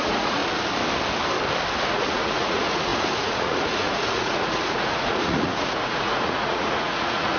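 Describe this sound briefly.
Model airplane's electric motor and propeller, heard from a camera on the plane.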